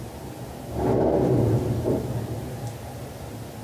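Motorcycle engine swelling to a peak about a second in and fading over the next second or so, over a steady low hum.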